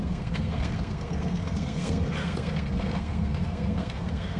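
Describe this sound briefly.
Steady low rumble of wind on the microphone and road-bike tyres rolling on asphalt during a climb.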